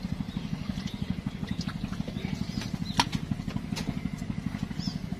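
A small engine running steadily with a fast, even low chugging, with scattered light clicks over it.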